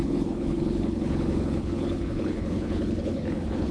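Homebuilt Minimax 1100R ultralight's engine and propeller running steadily at about 2300 RPM on a break-in ground run.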